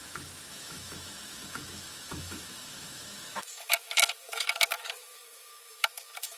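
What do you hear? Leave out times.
Handling noise on a workbench: scattered clicks, taps and knocks as a cardboard box is unpacked, an air nailer is set down and small wooden blocks are moved and marked.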